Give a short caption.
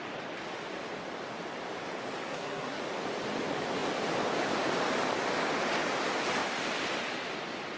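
Ocean surf washing onto a rocky shore: a steady rush of water that swells louder and eases back several times as waves come in.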